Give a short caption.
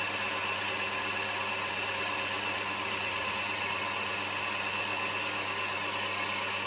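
Small metal lathe running steadily, spindle and gearing giving a constant hum made up of several steady tones as it turns an aluminium rod.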